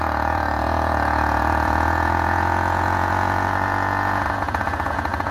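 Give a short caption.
Motorized bicycle's two-stroke kit engine running under way.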